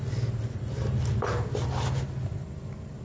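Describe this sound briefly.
A kitchen knife slicing through raw pork loin on a wooden chopping board: faint cutting and scraping strokes.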